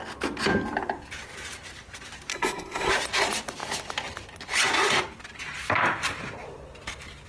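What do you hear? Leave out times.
Ryobi belt sander running with an 80-grit belt while a spindle gouge held in a wooden sharpening jig is ground against it: a steady grinding rasp over the motor's hum.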